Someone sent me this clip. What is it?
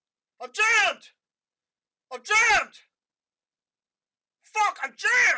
Speech > Solo speech
Soldier Jammed Multiple takes
Multiple Takes of saying Jammed weapon
army, attack, fight, military, war